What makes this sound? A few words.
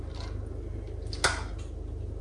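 spoon on pan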